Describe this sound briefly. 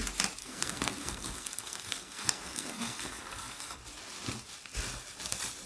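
Plastic bubble wrap crinkling and rustling as hands pull it open and push it aside, with scattered short crackles.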